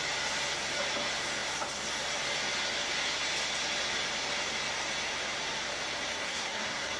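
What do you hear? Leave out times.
A stormy-weather sound recording played loudly through a speaker: a steady rushing hiss.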